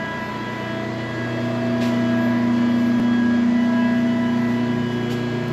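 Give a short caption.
Cincinnati 175-ton Proform CNC hydraulic press brake's hydraulic pump and motor running steadily, a constant hum with a whine of several steady tones.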